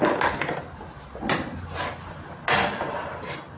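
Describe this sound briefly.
Metal ladle scraping and clinking against an aluminium pan as a thick tomato meat sauce is stirred, in irregular strokes.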